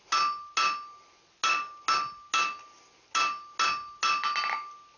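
Hand hammer striking a red-hot steel bar on an anvil: eight blows in groups of two and three, each one followed by a ringing tone from the anvil. The smith is rounding up the edges of the tapered hook blank.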